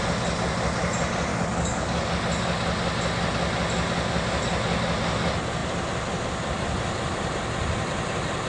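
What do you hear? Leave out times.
Class 202 (ex-DR V 100) diesel-hydraulic locomotive running at a standstill, a steady, dense engine sound.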